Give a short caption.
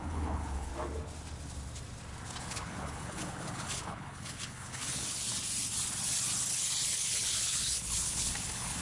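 High-pressure car-wash wand spraying water onto a car's body: a loud, rushing hiss that changes as the jet moves over the panels.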